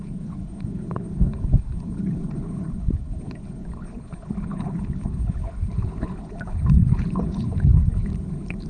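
Water movement heard underwater as a muffled low rumble that swells a couple of times, with scattered faint clicks and crackles.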